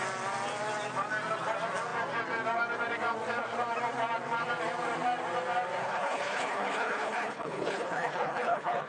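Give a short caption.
Several standard-class racing cars' engines running hard on a dirt track, their pitch rising and falling as they rev and lift off, overlapping continuously.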